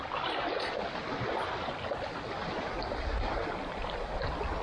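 Wind gusting on the microphone, with a clear plastic zip-top bag crinkling in hands: a few sharp crackles amid a steady rush, and gusts rumbling from about the middle on.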